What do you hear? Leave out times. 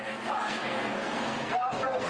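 Dirt-track hobby stock race cars running on the final lap, their engines a steady drone, under the talk and calls of spectators close by.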